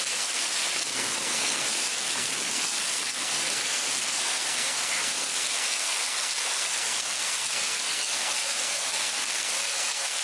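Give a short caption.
Heavy rain pouring steadily.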